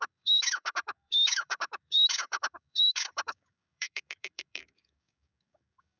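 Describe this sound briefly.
Grey francolin calling loudly: a rasping note repeated over and over.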